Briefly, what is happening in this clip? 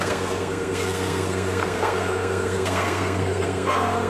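Cheese-processing machinery running with a steady hum over a constant mechanical noise.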